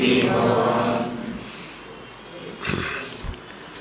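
A man's chanting voice trailing off at the end of a Sanskrit verse line, then a mostly quiet room with a short breath-like sound about three seconds in and a faint click just after.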